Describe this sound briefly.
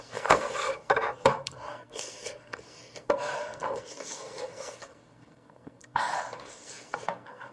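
A person panting and breathing hard through the mouth from the burn of an extremely spicy pepper-coated nut, with rustling and a few sharp clicks from a cardboard package being handled and waved as a fan.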